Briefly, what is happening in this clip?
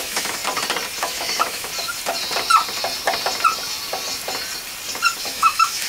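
Marker squeaking and scratching on a glossy board in short, irregular strokes as letters are written.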